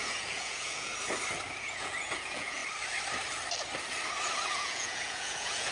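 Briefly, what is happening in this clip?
Several RC truggies racing on a dirt track, their motors whining up and down in pitch as they accelerate and brake, several overlapping at once, with a few short clicks.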